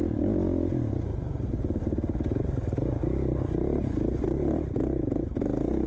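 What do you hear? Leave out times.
A 450 four-stroke dirt bike engine running hard on a trail ride, its note rising and falling with the throttle, with knocks and clatter from the bike over rough ground.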